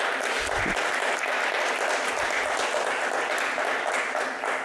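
Audience applauding, the clapping starting at once and dying away near the end.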